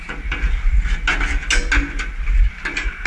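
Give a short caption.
Irregular clicks and knocks of metal snake tongs and a hook striking a truck's battery box and its plastic cover, over a low steady rumble.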